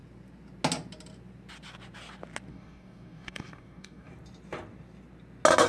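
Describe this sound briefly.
Metal ladle clinking and scraping against the soup pot.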